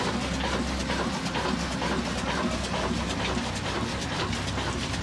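Old 35 HP stationary horizontal diesel engine of the Ruston Hornsby type, with a heavy flywheel, running steadily: a low drone with a constant clatter of quick ticks from the engine's moving parts.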